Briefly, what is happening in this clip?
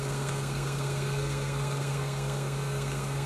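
Steady, low machine hum like a small engine running at constant speed.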